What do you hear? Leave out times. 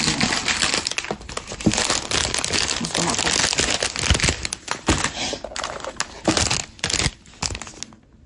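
Thin plastic packaging crinkling and rustling as it is handled.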